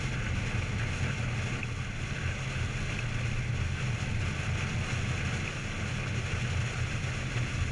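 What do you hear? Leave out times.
2012 Harley-Davidson Ultra Limited's 103 cubic inch V-twin, with an Andrews 57H cam and true dual exhausts, running steadily at cruising speed, mixed with wind noise on the microphone.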